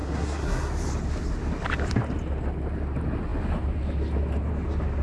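Wind buffeting the microphone over the steady low rumble of a fishing boat on open water, with one brief knock about two seconds in.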